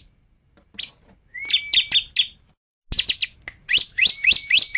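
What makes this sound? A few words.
prinia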